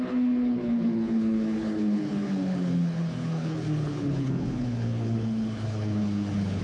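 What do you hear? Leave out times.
2020 BMW S1000RR's inline-four running on a chassis dyno in fifth gear.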